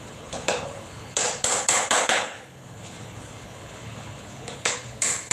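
A small hammer tapping nails into the wooden slats of a cage ladder, in two quick runs of sharp strikes: about nine taps between a half and two and a half seconds in, then about five more near the end.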